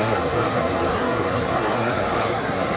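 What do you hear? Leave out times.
Steady rumble of distant city traffic.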